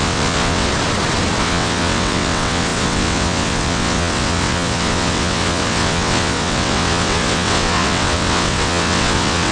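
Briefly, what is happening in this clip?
Waterfall pouring down, heard close up as a loud, steady rush of falling water.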